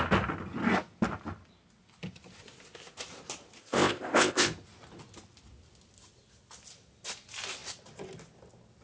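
Intermittent rustling and scraping handling noises in a few short bursts, with scattered light clicks.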